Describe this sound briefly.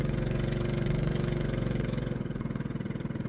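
Outrigger boat's engine running steadily.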